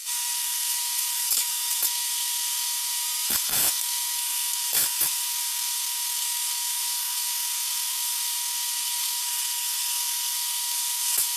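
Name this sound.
welder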